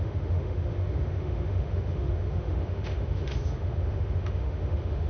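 A steady low background rumble, with a few soft, brief rustles around the middle as a filled tortilla is rolled up by hand on a plate.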